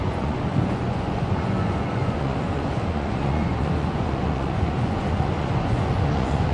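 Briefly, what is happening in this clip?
Steady low rumble of city vehicles.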